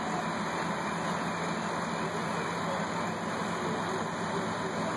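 Steady din of fire apparatus running on the fireground: diesel engines and pumps going without a break, with a steady low hum under a wide hiss.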